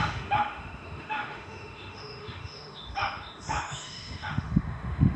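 A dog barking about five times in short, sharp barks, some in quick pairs, with thin high bird chirps in the middle and a low steady rumble underneath.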